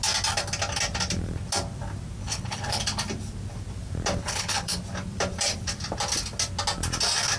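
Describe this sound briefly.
Hand tools and metal parts of a table saw being handled during assembly: irregular metallic clicks, clinks and rattles.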